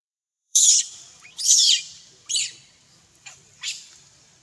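Four loud, sharp, high-pitched animal calls over about three seconds, each a quick downward sweep in pitch. They follow a brief gap of silence near the start.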